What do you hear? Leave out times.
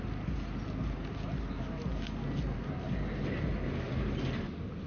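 Boat engine running steadily at low revs: a continuous low rumble.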